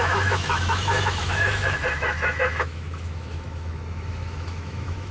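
Heavy diesel dump truck engine running with a steady low drone, with people talking over it until about two and a half seconds in.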